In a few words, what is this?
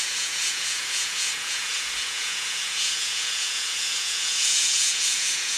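air hiss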